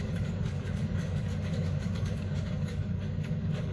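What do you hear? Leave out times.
Hitachi ZX210 amphibious excavator's diesel engine running steadily, a low even drone as the machine travels along the river on its pontoons.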